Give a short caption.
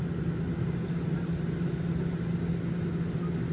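Cabin noise of a Bombardier Dash 8 Q400 turboprop airliner in flight: a steady, loud drone from its Pratt & Whitney PW150A engines and six-bladed propellers, with a strong low hum held at one pitch.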